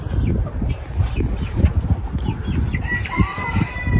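Chickens clucking briefly, then a rooster crowing once near the end, one long drawn-out call, over a low rumble.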